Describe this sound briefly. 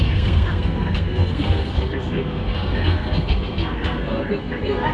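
Tram running, heard from inside the car.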